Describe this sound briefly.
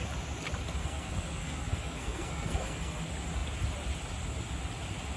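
Steady outdoor background noise: a low rumble under an even, water-like hiss, with no distinct calls or knocks standing out.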